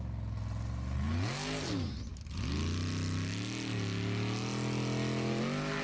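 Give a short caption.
Formula offroad buggy's racing engine idling with a lumpy beat.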